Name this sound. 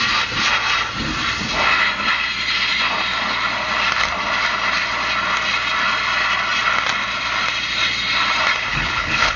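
sandblaster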